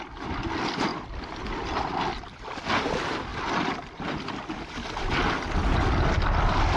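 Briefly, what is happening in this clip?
Shallow river water splashing and sloshing irregularly as a full sack is dunked, swished and lifted to rinse it, with feet wading through the water.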